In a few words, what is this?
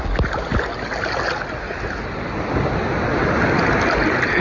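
ocean waves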